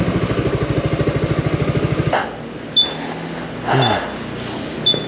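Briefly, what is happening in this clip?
Yamaha XMAX scooter's single-cylinder engine idling with a steady, even pulse.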